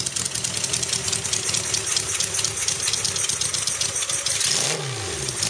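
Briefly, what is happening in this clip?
1978 Suzuki GS750 air-cooled inline-four engine on a stand, fired by a belt-driven four-cylinder Fairbanks Morse magneto, catches and runs. The throttle is blipped again and again.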